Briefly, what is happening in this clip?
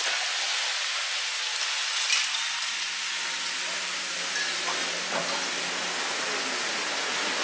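Distant long-reach Caterpillar 345C L excavator working on a concrete silo: a steady hiss.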